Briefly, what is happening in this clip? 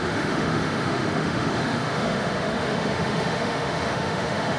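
Loud, steady running of ship's diesel machinery, full of fixed hums.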